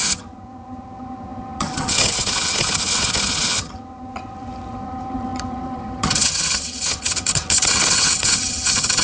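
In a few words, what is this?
welder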